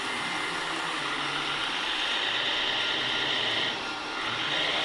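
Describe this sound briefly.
Radio-controlled MAN tipper truck and trailer: the steady engine drone from its sound module, with a repeating high beep.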